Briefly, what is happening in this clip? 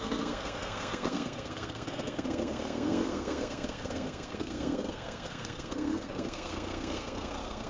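Enduro motorcycle engine running while the bike is ridden at modest revs.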